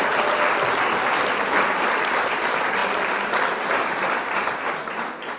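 Audience applauding, thinning out near the end and cutting off abruptly.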